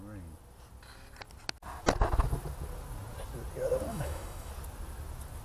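A sharp click, then just after it a louder hard knock with a short rattle, with brief snatches of a low voice before and after.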